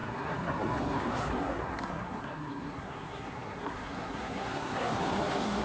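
A car driving uphill, its engine running with steady tyre and wind noise that swells and eases.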